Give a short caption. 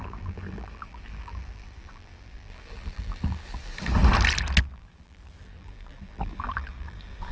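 Lake surf splashing and washing over a waterproof camera held at water level, with a steady low rumble of water and wind on the microphone. Several louder surges come as waves break over the camera.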